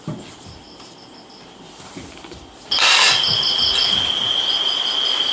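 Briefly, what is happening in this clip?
A few faint thumps.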